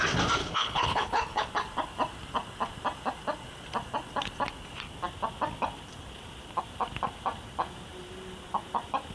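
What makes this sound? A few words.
chicken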